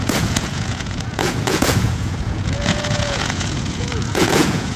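Fireworks going off: a string of sharp bangs and cracks, about seven in all, the loudest just under two seconds in, over a steady low rumble.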